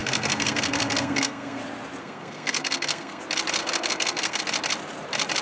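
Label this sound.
camera shutter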